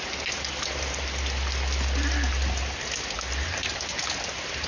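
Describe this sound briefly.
Steady rain falling.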